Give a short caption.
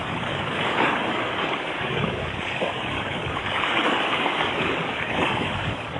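Sea water splashing and washing around a sea kayak as it is rolled over and back upright.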